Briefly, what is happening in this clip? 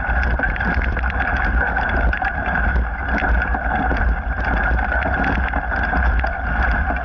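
Mountain bike riding steadily along a hard-packed dirt trail, heard through the rider's action camera: continuous low wind rumble on the microphone and tyre noise, with many small rattles and clicks from the bike over the bumps.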